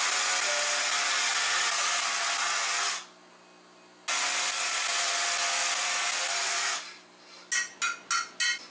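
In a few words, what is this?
drill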